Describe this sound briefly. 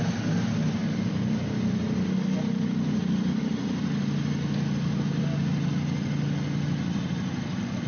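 Adventure motorcycle engines idling.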